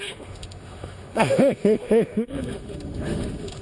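A man laughing loudly in a quick run of about five "ha"s, followed by a steady rushing noise.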